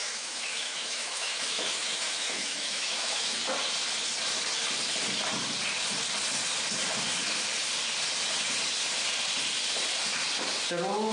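Steady hiss throughout, with soft, irregular wet squelches from a hand kneading minced beef, chicken and a raw egg together in a plastic bowl.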